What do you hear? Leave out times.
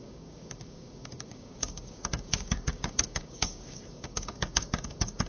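Computer keyboard typing.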